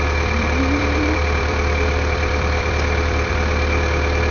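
Engine of the lift holding the burial vault lid on its cables, idling steadily with a low, even drone.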